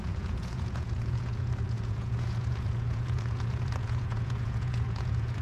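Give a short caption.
Steady rain, with many small drop ticks scattered over a continuous hiss, above a low steady rumble.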